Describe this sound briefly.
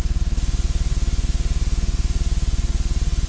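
Steady low electrical hum and buzz from the tape playback over a blank, black stretch of an old VHS tape.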